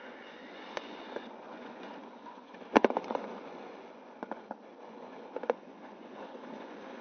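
Steady rush of air past a paraglider in flight, with scattered sharp clicks and crackles, a quick cluster of the loudest about two and a half seconds in and a few more a couple of seconds later.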